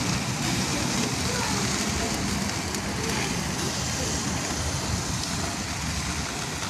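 Sausages sizzling steadily on a charcoal grill, with a few faint crackles.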